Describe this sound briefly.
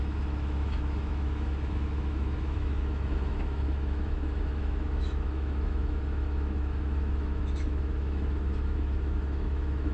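Hydraulic excavator's diesel engine running with a steady low hum, heard from inside the operator's cab as the machine is worked.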